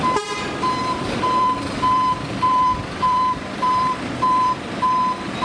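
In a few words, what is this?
reversing alarm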